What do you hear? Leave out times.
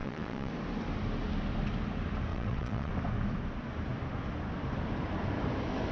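Cars passing on a road, with steady wind noise on the microphone.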